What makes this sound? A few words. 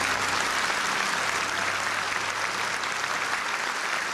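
audience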